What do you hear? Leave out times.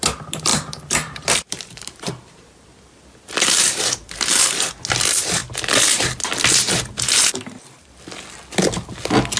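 Slime squished and pressed by hand: a dense run of sticky clicks, pops and crackles.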